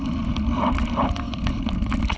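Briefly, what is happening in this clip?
Wind rushing over an action camera's microphone while riding a mountain bike on a dirt trail, with the bike rattling and clicking over the bumps.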